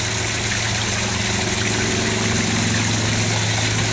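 Steady rush of running water with a constant low hum beneath it.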